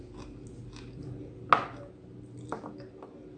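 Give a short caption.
Crunchy bites into a fried chicken wing and chewing, with a few short loud crunches.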